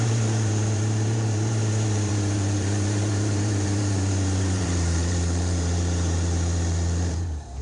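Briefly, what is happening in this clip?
Forestry skidder's diesel engine running hard under load while dragging a heavy disc harrow.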